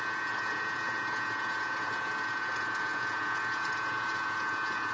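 Thermomix food processor's motor running steadily at speed 4–5 with an even, high whine, its blade mixing cream cheese and eggs into a smooth batter.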